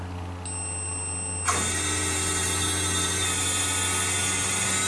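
Small electric motor in a model indoor-soccer goal starting with a click about one and a half seconds in, then running with a steady whine as it drives the goal's panel back up from small-goal to full-goal size. A low steady hum sits underneath.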